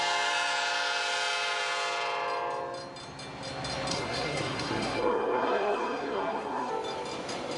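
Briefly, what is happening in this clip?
Diesel train approaching, its engine running with a steady hum.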